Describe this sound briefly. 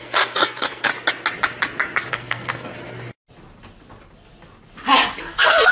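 Domestic cat chattering, the excited clicking a cat makes while watching prey through a window.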